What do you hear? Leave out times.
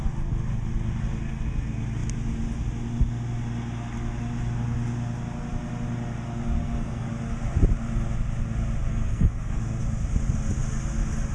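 A vehicle engine idling steadily, with a few short low thumps.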